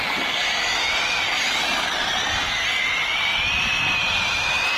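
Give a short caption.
Arrma Felony 1/7-scale RC car's brushless electric motor and drivetrain whining as the car drives on rough asphalt. The high whine rises and falls a little in pitch with the throttle, over a steady rushing noise.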